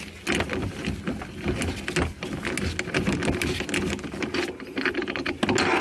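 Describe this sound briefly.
Metallic clicking and clinking of a ratchet wrench and a -6AN fitting being worked on an H22 thermostat housing held in a bench vise.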